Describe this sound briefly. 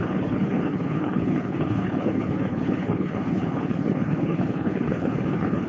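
Suzuki Boulevard M50's V-twin engine running steadily while cruising, with wind and road noise.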